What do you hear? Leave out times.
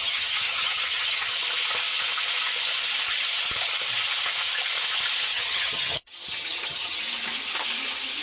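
Fish pieces frying in hot oil in a steel wok, a steady crackling sizzle.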